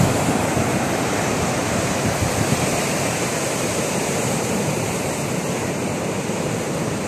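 Steady rush of sea surf breaking on the beach.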